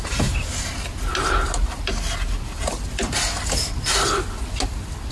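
Hand-tool handling in a car's engine bay: scattered sharp clicks and knocks from a wrench and gloved hands on the clutch slave cylinder's bleed screw and hose, with short bursts of rubbing and rustling.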